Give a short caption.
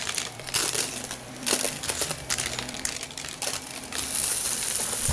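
Shark upright vacuum running on carpet: a steady motor hum under a loud airflow hiss, with a constant clatter of small clicks and rattles as confetti and small debris are sucked up. The hiss swells and dips as the head passes over and off the pile.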